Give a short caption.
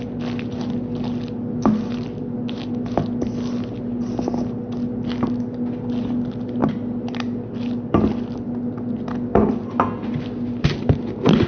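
Silicone spatula stirring and scraping a thick, crumbly oat mixture in a stainless steel mixing bowl, with irregular sharp knocks and scrapes against the metal.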